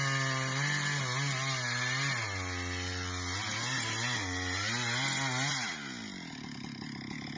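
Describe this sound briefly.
Husqvarna 372 XP two-stroke chainsaw cutting through wood at high revs.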